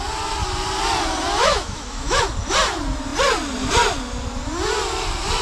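An FPV cinelifter drone's brushless motors (XNova 2808 1350kv) and propellers whining in a hover. The pitch swells up and falls back about seven times, a little over once a second, as the throttle is corrected to hold it steady.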